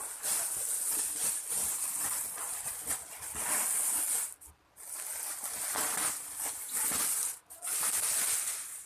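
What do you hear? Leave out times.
Thin plastic shopping bags rustling and crinkling as hands rummage through them and pull clothes out, in uneven spells with a few short breaks.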